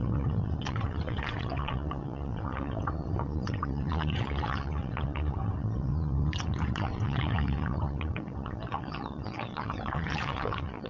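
Stand-up paddleboard paddle strokes: the blade dips and splashes in the water in repeated strokes, with dripping and trickling between them, over a steady low rumble.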